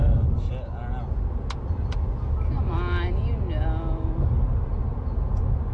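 Steady low rumble of road and engine noise inside a moving car's cabin. Short vocal sounds come and go over it, and two sharp clicks fall about one and a half seconds in.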